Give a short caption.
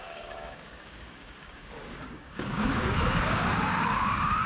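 Skis running down a ski jump's in-run track, picking up speed.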